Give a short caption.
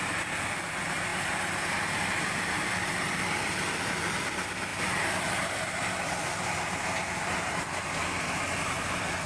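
A tractor-driven maize sheller running steadily: the drone of the tractor engine and the threshing machine, with the rush of shelled corn kernels pouring from its delivery pipe onto the heap.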